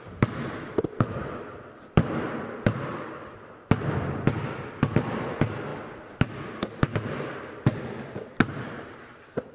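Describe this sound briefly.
Basketballs bouncing on a concrete floor and striking the rim and backboard, each hit ringing out with a long echo in a large steel-walled barn.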